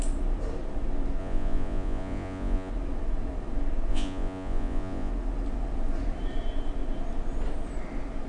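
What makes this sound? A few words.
background noise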